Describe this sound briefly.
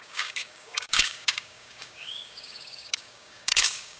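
CZ 52 pistol firing 7.62x25 rounds through a newly fitted barrel. There are a few fainter cracks.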